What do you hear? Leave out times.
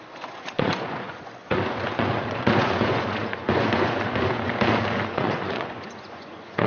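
Daytime fireworks display.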